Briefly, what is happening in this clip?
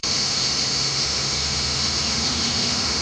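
Steady, dense chorus of cicadas buzzing in summer heat.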